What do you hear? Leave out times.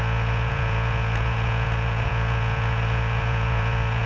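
Vehicle engine running at a steady cruising speed on a highway: an even, unchanging drone with a strong low hum and road noise.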